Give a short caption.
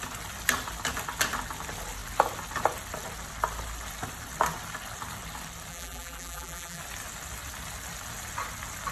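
Minced-meat tomato sauce simmering in a metal pan, bubbling steadily, while a wooden spatula stirs it with scattered knocks and scrapes against the pan.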